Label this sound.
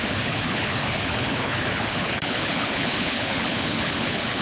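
rain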